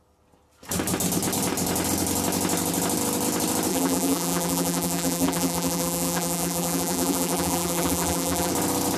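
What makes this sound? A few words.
model engine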